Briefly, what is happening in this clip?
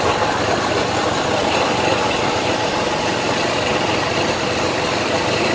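Gravity-feed paint spray gun hissing steadily as it sprays paint onto a motorcycle frame, with an air compressor running underneath.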